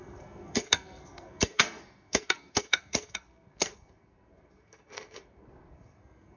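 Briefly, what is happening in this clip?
Paintball gun firing .68 calibre lead balls at a concrete paver.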